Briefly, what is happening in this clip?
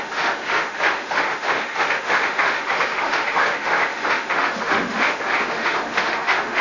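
Audience applauding.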